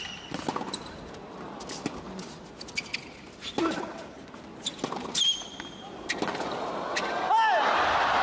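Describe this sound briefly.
Tennis rally on a hard court.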